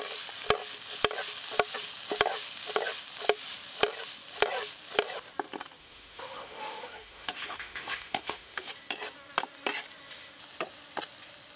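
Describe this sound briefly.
Chopped garlic, onion and sliced long chili sizzling in hot oil in a nonstick frying pan, with a metal ladle stirring and scraping, knocking against the pan.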